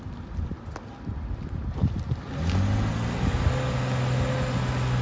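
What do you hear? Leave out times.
Toyota Prado 120-series 4WD crawling over a rutted dirt track.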